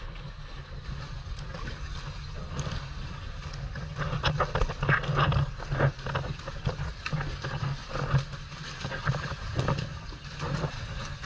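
Sea water slapping, sloshing and splashing against a rock cliff and around a kayak with its paddle strokes, the splashes coming thicker and louder about halfway through, over a steady low rumble of wind on the microphone.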